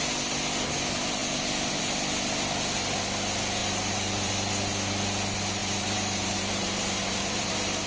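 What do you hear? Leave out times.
Touchless automatic car wash running.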